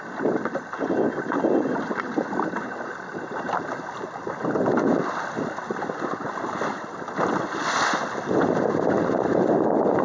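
Water splashing and sloshing against a boat's hull on open sea, with wind buffeting the microphone; the splashing comes in uneven swells and grows louder near the end.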